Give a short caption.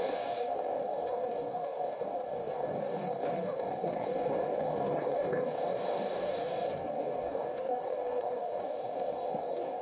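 Scuba diver breathing through a regulator underwater.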